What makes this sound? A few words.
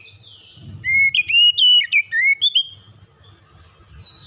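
magpie-robin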